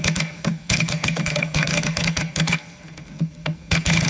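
Typewriter keys striking the paper in quick runs of clicks, with a pause of about a second before a last short run near the end, over a faint low steady hum.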